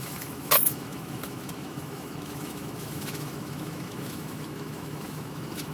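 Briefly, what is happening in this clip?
Steady low engine and road rumble heard from inside a car driving slowly along a snowy farm lane.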